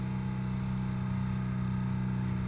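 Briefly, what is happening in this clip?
BMW R80RT's air-cooled flat-twin engine running at road speed.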